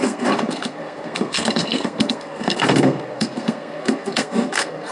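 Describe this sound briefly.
Irregular metallic clicks, taps and light rattles of steel pliers against a microwave-oven magnetron's sheet-steel filter box and filament choke coils as the coils are worked loose by hand.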